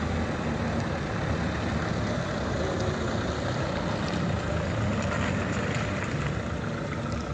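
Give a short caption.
Cars on a wet, icy road: a steady hiss of tyres and traffic.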